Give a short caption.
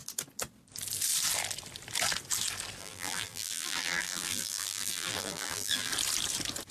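Hands squeezing and poking slime in a tub.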